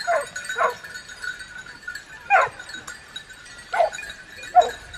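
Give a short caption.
A pack of hunting dogs barking and yelping excitedly, several at once.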